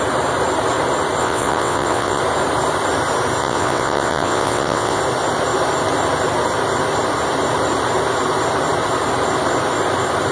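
Steady, even background hum of a running machine, with no distinct knocks or clicks.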